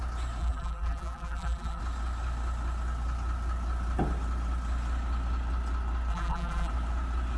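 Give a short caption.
Dump truck diesel engine running steadily while the tipper body lowers after unloading sand, with a steady thin whine over the engine and a couple of sharp clicks.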